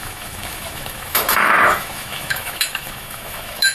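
Kitchen utensil handling over a pan of curry: a brief scraping rustle about one and a half seconds in, then a few sharp clinks of a utensil against a container or the pan.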